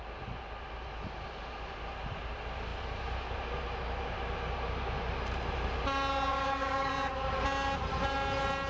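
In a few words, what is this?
locomotive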